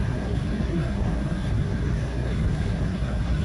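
Lorry's diesel engine running steadily, a low even rumble heard inside the cab as the truck creeps across the ferry's vehicle deck.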